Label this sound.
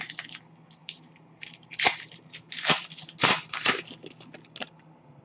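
card pack wrapper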